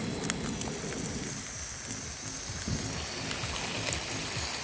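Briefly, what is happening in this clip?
Menemen of peppers, onions and tomatoes sizzling and bubbling in a frying pan over a portable gas stove, with a few sharp clicks.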